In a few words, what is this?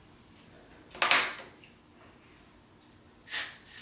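spray bottle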